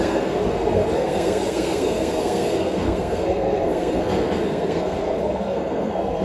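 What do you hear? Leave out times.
Inside an MBTA Orange Line 01200-series subway car built by Hawker Siddeley, riding along: a steady, loud rumble of wheels and running gear, with a few faint knocks over the rails.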